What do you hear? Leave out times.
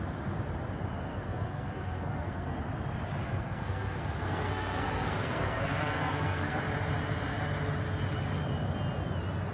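Multirotor drone in flight, its electric motors and propellers making a steady buzzing hum. It fades as the drone moves away and grows louder again as it comes back.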